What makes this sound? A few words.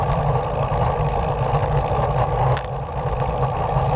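vehicle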